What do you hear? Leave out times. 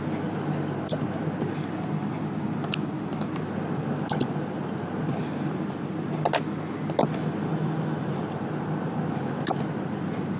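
Sparse computer keyboard keystrokes and mouse clicks as numbers are entered into a form.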